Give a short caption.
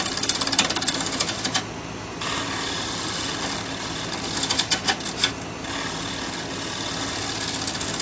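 A wood lathe runs with a steady motor hum while a bottom-feeder turning tool cuts the bottom of a pear bowl.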